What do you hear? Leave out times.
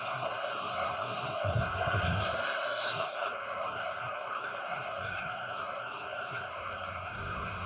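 A steady hiss as a paratha cooks dry on a hot iron tawa over a stove burner, with three short low thumps.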